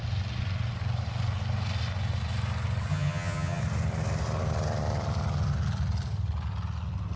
Sound effects > Vehicles
AEROMil-CU Wild Cargo Plane By Nicholas Judy TDC
A wild cargo plane passing by. Recorded at the Military Aviation Museum in Virginia Beach in Summer 2021.
fly-by, military, pass-by, Phone-recording, plane, wild-cargo